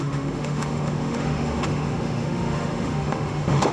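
A steady low hum with a few light clicks and taps as a cardboard parts box is opened and an ignition coil pack is taken out; the sharpest tap comes near the end.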